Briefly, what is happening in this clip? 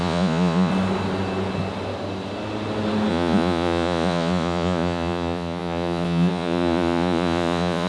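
Vacuum cleaner motor running on carpet.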